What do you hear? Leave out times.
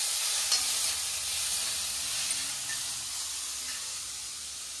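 Chopped tomatoes and onions sizzling hard in hot oil in a kadai, stirred with a metal spoon that clinks against the pan a few times.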